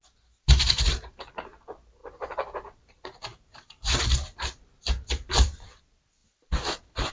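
Scuffing and rustling from a football boot being laced up, then the studded boot shifting and stepping on artificial turf. It comes in several short bursts with soft thumps.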